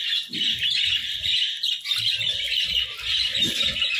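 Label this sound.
budgie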